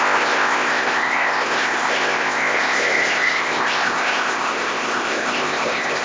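Loud, steady applause from an audience.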